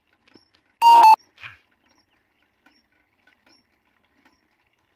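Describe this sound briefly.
A donkey drinking from a metal bowl at a hand pump that is being worked.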